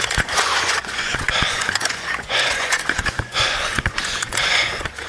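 Heavy breathing close to the microphone as the player moves, with footsteps, gear rustle and scattered short clicks.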